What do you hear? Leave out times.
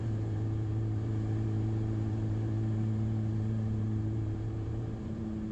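Twin piston engines and propellers of a Piper Aerostar droning steadily in cruise flight, heard from inside the cabin: a constant low hum with a wash of air noise.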